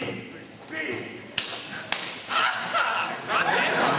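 Two sharp cracks about half a second apart, then a crowd of people talking and laughing.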